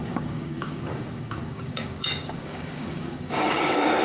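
Steel table knife clicking and tapping against a ceramic plate as it cuts down through a soft steamed caramel pudding, with the sharpest click about two seconds in. Near the end comes a scraping rub of about a second, louder than the clicks.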